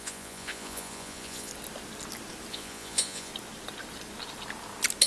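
Person quietly chewing a bite of smothered turkey wing, with small wet mouth clicks and a few sharper clicks near the end.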